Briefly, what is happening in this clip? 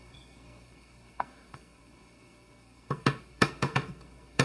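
A wooden spoon knocking against the rim of a saucepan.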